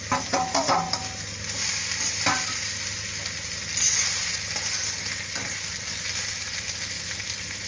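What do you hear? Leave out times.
Masala-coated elephant foot yam pieces sizzling in a little oil in an iron kadai.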